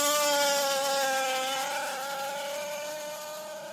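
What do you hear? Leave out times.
Radio-controlled toy car's motor whining, its pitch rising and falling in short throttle spells that cut off suddenly, ending in a long rising whine.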